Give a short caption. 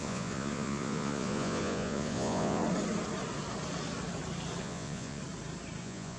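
A motor vehicle passing by.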